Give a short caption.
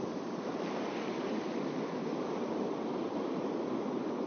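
Sea waves washing against a rocky shore in a steady, unbroken wash.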